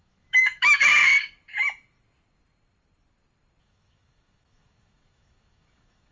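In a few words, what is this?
junglefowl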